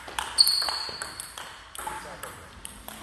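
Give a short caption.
Table tennis ball clicking back and forth between bats and table in rally after rally.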